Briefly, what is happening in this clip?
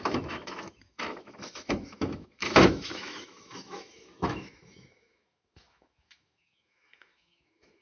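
Clunks, rattles and scrapes of a pickup truck's hood being unlatched at the grille and lifted open.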